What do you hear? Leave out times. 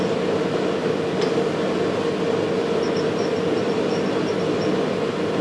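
Cooling fan of an HP 3562A dynamic signal analyzer running steadily as the instrument goes through its power-up self-tests: an even hum with a held mid-pitched tone.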